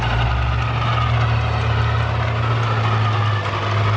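Fiat 1000 Super DT tractor's six-cylinder diesel engine running steadily under load while pulling a plow through the soil.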